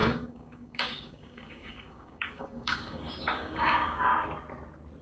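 Eating with the hand from a steel plate: several short sharp clicks of fingers and rice against the steel, then a stretch of wet chewing and mouth sounds about two-thirds of the way in.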